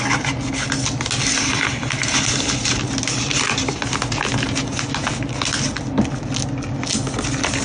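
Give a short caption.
Paper and stationery being handled while annotating a book: rustling, a few short swishes and tearing sounds, and many scattered light clicks and taps.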